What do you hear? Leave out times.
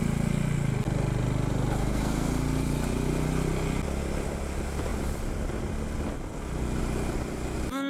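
Motorcycle engine running under way, its pitch rising and falling as the rider accelerates, with steady wind noise over it.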